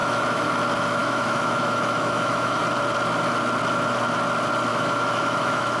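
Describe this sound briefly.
Bridgeport Series I vertical mill running steadily with a loud, even whine, most likely its spindle turning at speed.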